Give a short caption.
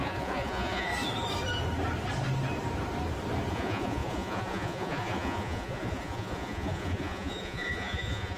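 Steady rush of churning whitewater from a rafting ride's rapids, with faint voices mixed in.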